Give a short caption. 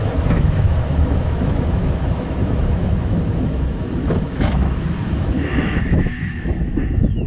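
A vehicle driving slowly along a dirt road: a steady low rumble of tyres and engine, with wind noise on the microphone.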